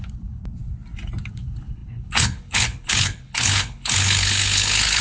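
Compact cordless ratchet loosening a 21 mm brake caliper bracket bolt: four short trigger bursts, then one steady run of about a second and a half.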